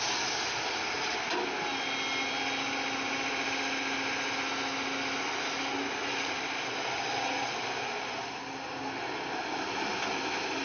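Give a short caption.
Kobelco SK200 hydraulic excavator's diesel engine running steadily under working load as it swings its boom and bucket through soil.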